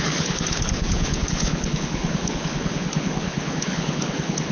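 Spinning fishing reel clicking: a quick run of light ticks about a second in, then single ticks about every half second, over a low wind rumble.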